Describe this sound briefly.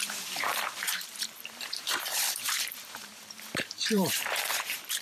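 Footsteps in gumboots squelching through swampy mud and wet moss, an irregular run of wet steps.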